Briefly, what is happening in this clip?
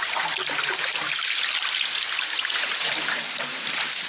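Canoe paddle blade held in the water alongside a moving canoe for static draw and pry strokes, with water rushing and trickling past the blade. Now and then it swells into a louder swish as the blade is set or moved.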